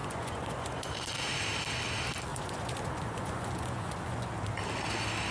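A glass bong being hit twice, a steady bubbling draw lasting about a second each time, about a second in and again about four and a half seconds in. A wood fire crackles faintly throughout.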